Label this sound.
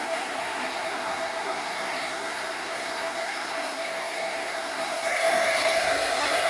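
hair dryer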